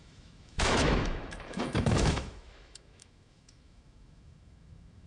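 A single gunshot in a small room, sudden and very loud about half a second in, dying away over half a second, followed about a second later by a second, heavier burst of lower noise.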